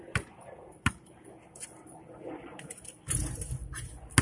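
Basketball bouncing on an asphalt street, two sharp bounces about a second apart. Later a short stretch of low rumbling noise, then one more sharp hit near the end.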